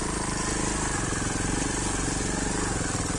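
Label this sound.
motorcycle engine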